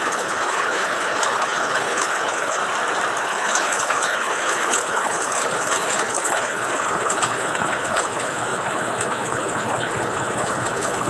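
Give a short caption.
Steady rain falling, an even hiss with many sharp drop ticks spattering through it.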